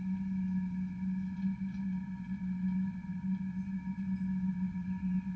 a discarded empty glass bottle sits in the grass alongside the ruined staircase. all recordings on this spot were made within a few square meters' radius.